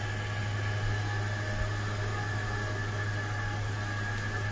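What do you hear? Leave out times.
End mill held in an LHC hydraulic toolholder milling a metal plate on a machining spindle. It gives a steady cutting noise with a faint high tone and a low hum, and little chatter: the hydraulic holder damping the tool's vibration.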